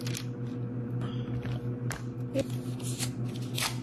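Thin tattoo stencil paper rustling and crinkling between the fingers, a run of small sharp crackles with a louder one near the end.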